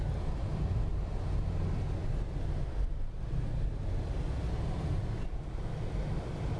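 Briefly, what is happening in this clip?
Car driving on a winding road, heard from inside the cabin: a steady low engine drone with road noise.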